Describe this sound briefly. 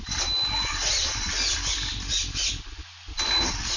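HSP 94118 Pro electric RC rally car driving on a tiled floor: the electric motor and drivetrain whine high-pitched in repeated surges as the throttle is worked.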